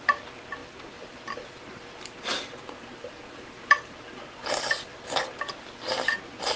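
Utensils clicking and scraping on a pan or plate. Scattered light clicks come over the first few seconds, then a run of short scraping strokes about twice a second.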